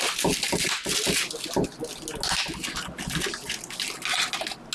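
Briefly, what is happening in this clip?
Small cardboard card boxes and clear plastic wrappers being handled on a tabletop: irregular light taps, clicks and rustles.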